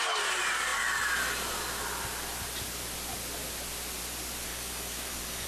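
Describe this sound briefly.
Scattered light clicks of tweezers handling fine copper coil wire.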